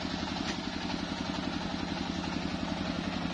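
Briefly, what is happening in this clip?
Homemade engine-driven circular sawbench running, its large blade ripping lengthwise through a hardwood plank, with the engine's steady drone under the cutting.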